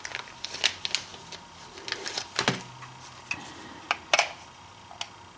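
Scattered sharp clicks and light taps of a polymer rifle magazine and brass cartridges being handled, irregular, with louder clicks about a second in, near three seconds and past four seconds.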